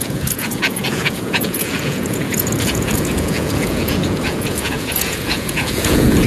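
Chihuahua panting in short, quick breaths close by. Surf and wind rumble behind it and grow louder near the end.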